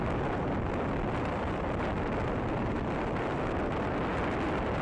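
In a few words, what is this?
wind noise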